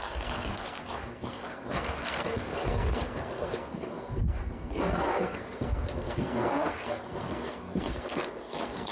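Plastic bags rustling as accessories are handled in a hard-shell carrying case, the lid shutting with a soft thump about four seconds in, then the case's zipper being worked near the end.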